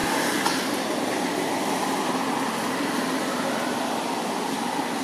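Steady outdoor background noise, an even hum and hiss with no clear single source, with one faint click about half a second in.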